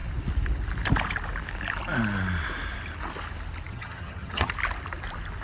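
Stand-up paddleboard on a lake: water lapping and sloshing against the board, with a couple of sharp knocks or splashes from the paddle, over a steady low rumble.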